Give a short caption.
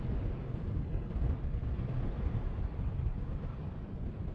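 An SUV's engine running low and steady as it crawls up steep rock.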